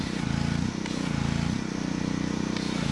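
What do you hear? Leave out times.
Pressure washer running steadily, with the hiss of foam spraying from a foam cannon on its gun.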